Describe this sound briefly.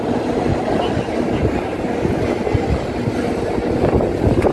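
Outdoor crowd ambience: a steady low rumble of wind buffeting the phone's microphone, with faint voices of people nearby in the background and a faint steady hum.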